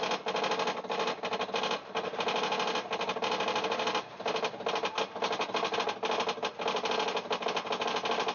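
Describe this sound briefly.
Roller-coaster lift-hill chain and anti-rollback ratchet clattering rapidly over a steady drone as the mine train is hauled up the lift.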